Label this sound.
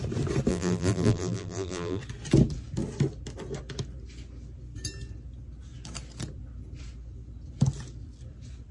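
knife cutting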